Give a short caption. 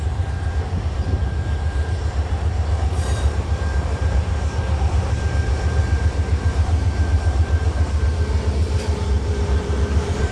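Norfolk Southern freight train passing close by: autorack cars rumbling and clattering over the rails with a faint steady high squeal, and a diesel locomotive in the consist going by, the sound fading as the train moves off.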